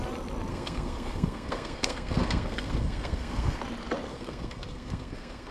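Mountain bike rolling along a dry dirt trail: steady rumble of tyres and wind, with scattered clicks and rattles from the bike.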